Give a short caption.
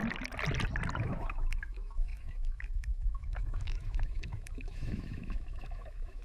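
Seawater sloshing, splashing and gurgling around a camera at the waterline as it dips in and out of the sea, over a steady low underwater rumble. A few louder rushes of splashing and bubbles come.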